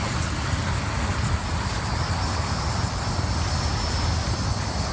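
Outdoor wind buffeting the microphone, with insects buzzing steadily in a high thin tone underneath.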